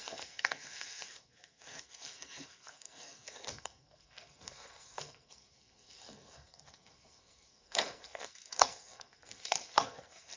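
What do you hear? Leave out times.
Paper rustling and sliding as a printed card is worked into an envelope pocket of a paper junk journal.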